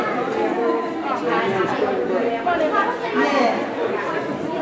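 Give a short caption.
Several people chatting at once in a large room, overlapping conversations with no single voice standing out.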